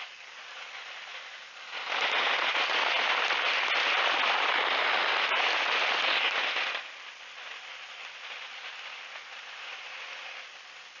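Rushing airflow noise in a biplane's open cockpit in flight, heard faintly and thinly. About one and a half seconds in it swells into a much louder rush that lasts about five seconds, then drops back to the faint hiss.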